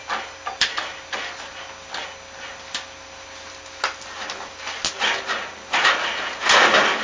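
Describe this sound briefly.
Irregular knocks, clicks and scraping from a chimney inspection camera and its cable rubbing and bumping against the corrugated walls of a flue liner as it is lowered.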